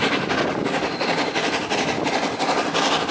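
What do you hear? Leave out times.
ÖBB steam locomotive 93.1420, a 2-8-2 tank engine, chuffing under steam as it approaches, its exhaust beats coming quickly and evenly.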